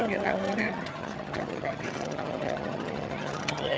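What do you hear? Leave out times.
Several people talking and calling out at once, voices overlapping.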